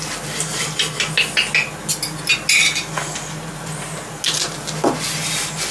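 Knife and fork cutting through a piece of roasted meat on a ceramic plate: scattered clicks and short scrapes of cutlery against the plate.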